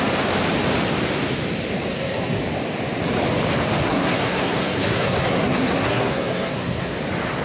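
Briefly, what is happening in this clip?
Small sea waves breaking at the shoreline and washing up over sand.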